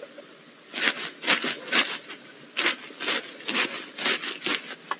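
Barred owl shifting in its nest box, a run of dry crackling scratches and rustles in the wood-shaving bedding, a couple a second, from about half a second in until near the end.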